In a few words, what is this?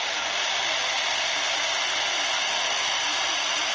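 CNC router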